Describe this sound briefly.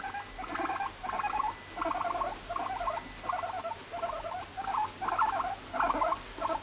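Abyssinian guinea pig purring in a series of about a dozen short pulsed bursts while it is stroked on the head.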